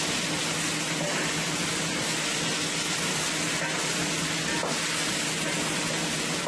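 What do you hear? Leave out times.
Sliced potatoes with onion and garlic sizzling in hot oil in a pan on high heat, stirred with a wooden spoon; a few light knocks of the spoon against the pan.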